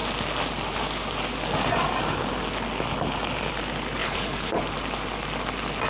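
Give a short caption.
Meat and vegetables sizzling in a nonstick frying pan as they are stirred with a slotted spoon, with a few sharp clinks of the spoon against the pan.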